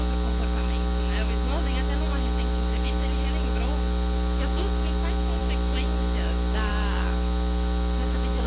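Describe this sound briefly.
Loud, steady electrical mains hum with its overtones, unchanging throughout. Faint, wavering bits of distant voices sit underneath.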